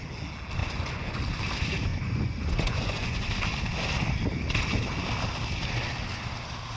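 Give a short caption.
Mountain bike riding fast down a leaf-covered dirt trail: tyres rolling over leaves and ground, with frequent knocks and rattles from the bike over bumps.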